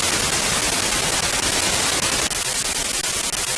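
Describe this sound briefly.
XB7 Pro spirit box phone app sweeping through FM frequencies, giving steady radio static.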